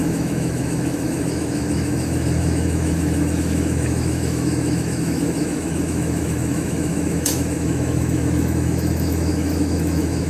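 A steady low machine hum runs throughout, with a single sharp click about seven seconds in.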